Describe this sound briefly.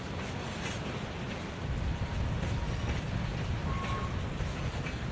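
Freight cars of a slow manifest train rolling past close by, steel wheels clicking over the rail joints above a steady rumble.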